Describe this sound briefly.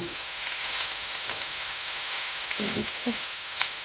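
Shredded cabbage, carrots and green pepper sizzling as they are stir-fried in a frying pan.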